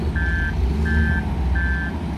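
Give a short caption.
Heavy diesel engines of excavators and dump trucks working together, with the engine note rising and falling as they load.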